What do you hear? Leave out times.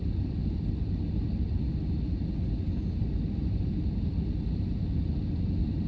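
Steady loud rumble inside an airliner's cabin as it descends low on approach to land: engine and airflow noise, with a faint steady high whine above it.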